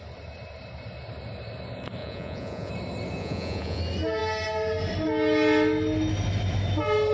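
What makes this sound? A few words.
train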